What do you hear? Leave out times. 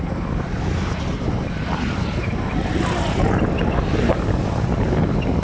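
Wind and road noise from a vehicle driving along a highway.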